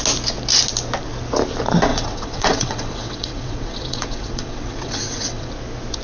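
Cooked king crab leg shell being cracked and pulled apart by hand: a sharp crack about a third of a second in, then scattered snaps, clicks and soft scraping as the meat is worked out of the shell.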